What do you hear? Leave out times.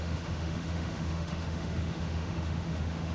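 Kubota DC-70X rice combine harvester running steadily while it harvests: a steady low engine drone with a broad mechanical rush from the machine over it.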